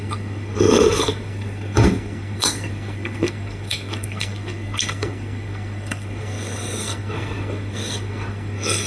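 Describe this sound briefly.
A man chewing and smacking his lips on tender stewed beef foot and skin, with irregular sharp mouth clicks and small clusters of chewing noise. A faint steady low hum underneath.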